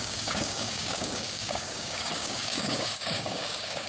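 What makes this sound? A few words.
dog splashing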